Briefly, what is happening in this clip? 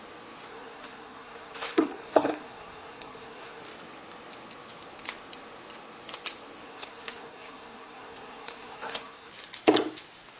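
Clear adhesive tape pulled off its roll and pressed around a small rolled paper tube: a run of small crinkles and clicks, with a few louder rips of tape.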